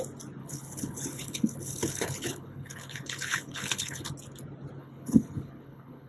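Cardboard shipping box being opened by hand: tape tearing and flaps scraping and rustling in rough bursts, then a couple of light knocks near the end.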